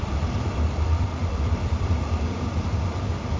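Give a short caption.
Moving train heard from inside the carriage: a steady low rumble of the wheels running on the rails.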